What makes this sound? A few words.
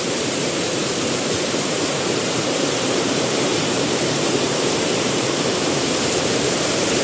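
rain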